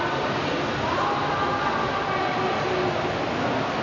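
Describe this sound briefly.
Steady background noise of an indoor swimming-pool hall, with faint distant voices in it.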